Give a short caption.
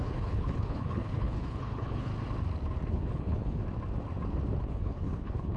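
Cruiser motorcycle engine running on the move, mixed with heavy wind noise on the handlebar-mounted phone's microphone.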